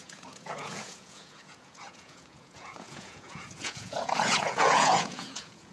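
Dogs vocalising during rough play-fighting, with a short burst about half a second in and a much louder burst of dog noise about three and a half to four and a half seconds in.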